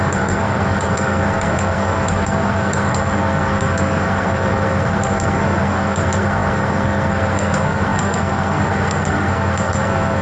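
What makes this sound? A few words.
computer mouse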